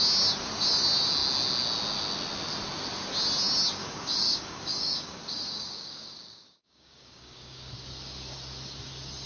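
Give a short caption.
Insects chirping: a steady high-pitched hiss with repeated short pulsed bursts.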